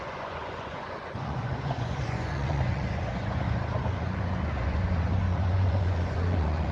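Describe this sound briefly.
Steady road traffic noise from a busy multi-lane highway.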